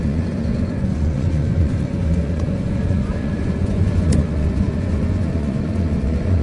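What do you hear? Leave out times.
Scania K230UB single-deck bus with a five-cylinder diesel, heard from inside the passenger cabin while driving: a steady low engine drone with road noise, and a fainter whine that rises slowly in pitch as the bus gathers speed.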